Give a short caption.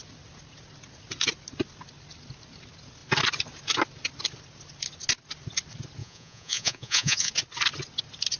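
Lego pieces clicking and rattling as they are picked up, sorted and pressed onto a plate.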